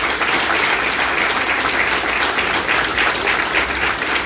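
Audience applauding: steady clapping from a small crowd of listeners, held at an even level throughout.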